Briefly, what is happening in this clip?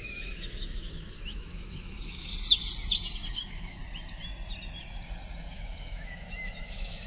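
A bird singing.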